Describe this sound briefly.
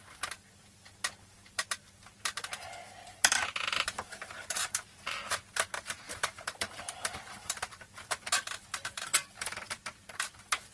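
Irregular clicks, knocks and scrapes of a CRT monitor's circuit board and metal shielding being handled and pried at, a part stuck down with sealant.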